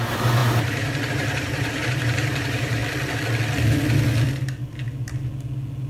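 Electric sewing machine running steadily, stitching down a folded-over pocket in thick sweater knit. It stops about four and a half seconds in, followed by a few light clicks.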